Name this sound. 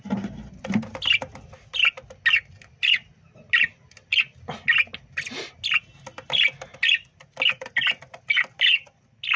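budgerigar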